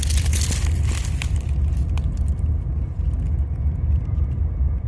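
Crackling and rustling close to the microphone for about the first two seconds, then fading, over a steady low rumble.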